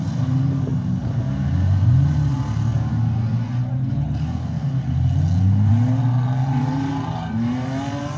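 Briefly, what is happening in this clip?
Several demolition derby cars' engines running and revving at once, their pitches rising and falling over one another as the cars manoeuvre in the arena.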